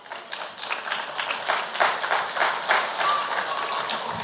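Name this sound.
applause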